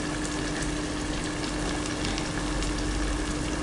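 Shakshuka (tomato sauce with eggs) simmering in a pan over a gas burner: a steady sizzle with faint scattered pops. A steady low hum runs underneath.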